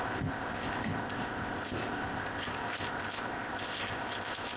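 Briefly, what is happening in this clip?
Scattered light clicks and knocks from handling steel rebar on ICF foam forms.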